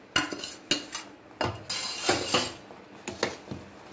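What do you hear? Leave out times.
Metal spoon stirring thick semolina kesari in a metal pan, scraping and clinking against the pan's sides and bottom in quick, irregular strokes.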